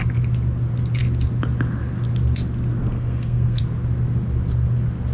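Small clicks and scrapes of steel revolver parts being handled as a Ruger New Vaquero's grip frame and trigger are fitted back onto the main frame, with one sharper click about two and a half seconds in. A steady low hum runs underneath.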